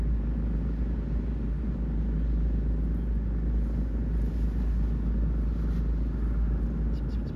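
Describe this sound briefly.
A steady low rumble with no clear events in it.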